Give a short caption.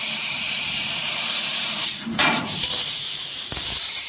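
Fiber laser cutting head hissing steadily as the 3 kW laser and its assist-gas jet cut through 18 mm carbon steel plate.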